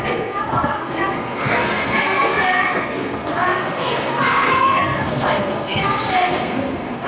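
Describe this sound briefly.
Young girls' voices chattering and calling out over one another, echoing in a large gym hall.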